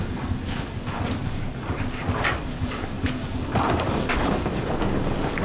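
Sheets of paper being shuffled and handled near the meeting microphones, heard as rustles and a series of soft knocks roughly every two-thirds of a second over a low steady room hum.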